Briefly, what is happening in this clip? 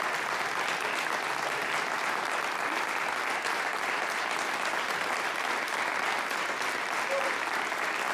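Concert audience applauding.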